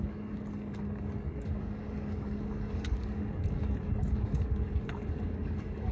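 Wind rumbling on the microphone and small waves lapping at a rocky sandy shore, with a steady low hum under it.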